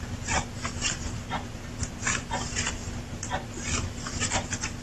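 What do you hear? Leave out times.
Small paper pocket timetable booklets handled and leafed through by hand.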